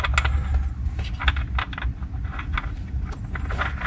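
Light, irregular metallic clicks and taps of hand tools and a small bolt being handled while the last intake-manifold bolt is taken out, over a steady low hum.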